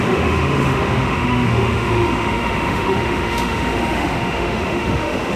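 Tokyu 5080 series commuter train heard from inside the car as it brakes into a station: a steady rumble of wheels on rail, with the electric motor whine falling slowly in pitch as the train slows.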